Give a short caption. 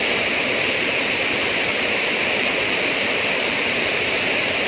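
River water rushing over rocks with a steady, even roar.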